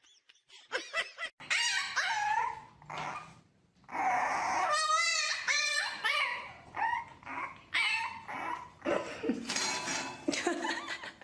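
A puppy barking and whimpering in a string of high, bending yelps, with a quick wavering trill about four and a half seconds in.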